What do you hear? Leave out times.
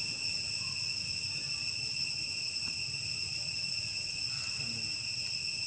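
Steady, high-pitched drone of an insect chorus, crickets or cicadas, running unbroken over a faint low background hiss.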